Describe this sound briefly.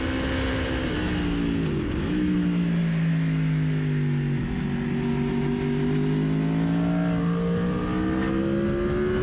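Aprilia Tuono V4's V4 engine running hard on the road, its pitch climbing under throttle and falling off again, with several sudden steps down as it changes gear, under steady wind rush on the helmet camera.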